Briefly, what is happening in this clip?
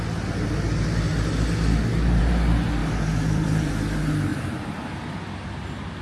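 Road traffic: a steady background hum.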